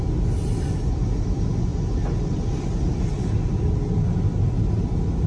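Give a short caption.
Car wash water spray hitting the car's windshield and body, heard from inside the cabin.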